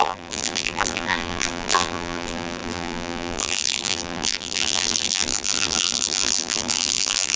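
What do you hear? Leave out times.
Crinkling of clear plastic card sleeves and holders, with many small clicks and rustles as trading cards are handled and slid into them.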